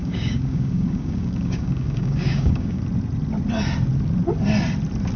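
Small lobster boat's engine idling steadily, with several short splashing hisses as line is hauled over the side and a trap is drawn up from the water.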